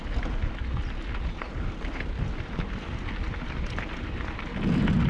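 Wind rushing over the microphone, with scattered small clicks and rattles. It gets louder about five seconds in.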